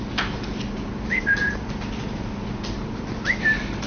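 A person whistling twice, about two seconds apart. Each whistle is a quick upward slide into a short held note, like a whistle to get someone's attention. A low steady room hum runs underneath.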